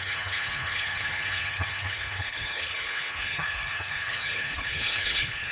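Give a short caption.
Portable high-pressure car wash water gun running steadily: its small electric pump motor whining and the water jet hissing as it sprays against the car's side.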